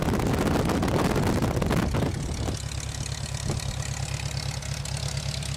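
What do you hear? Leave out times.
Aeronca L-3's small four-cylinder Continental engine idling.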